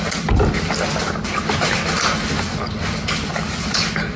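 Soft chewing with scattered mouth clicks while eating a crunchy bell-pepper sandwich, and one low thump about half a second in.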